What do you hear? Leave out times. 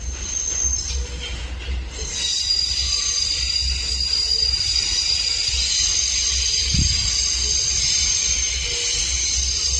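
Train wheels squealing on the rails over a low rumble of a slow-moving train.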